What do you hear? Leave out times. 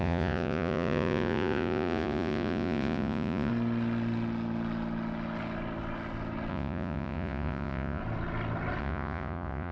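Cessna T182T Turbo Skylane's turbocharged Lycoming six-cylinder engine and propeller droning in a low flyby.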